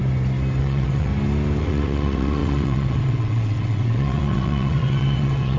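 Side-by-side UTV engine running while riding, its revs swelling and easing back twice.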